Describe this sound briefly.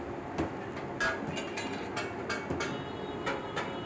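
Steel spatulas clanking against a flat iron griddle (tawa): a dozen or so sharp, irregular metal strikes.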